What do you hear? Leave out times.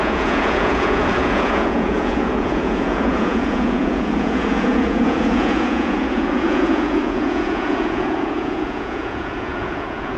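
Air Canada Boeing 777-300ER with GE90 turbofans landing, with a high engine whine over the approach noise.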